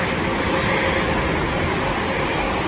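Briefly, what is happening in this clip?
A pair of SNCF electric freight locomotives, one a BB 27000 Prima, running light past and away along the track.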